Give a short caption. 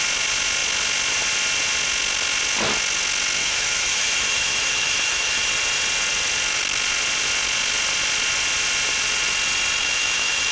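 Electric RC helicopter in flight, heard from its onboard camera: a steady high-pitched motor and rotor whine.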